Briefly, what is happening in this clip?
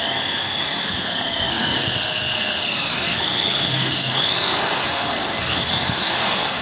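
Buildskill electric pistol-grip drill boring a hole through an aluminium disc held in a bench vise. A couple of short trigger bursts first.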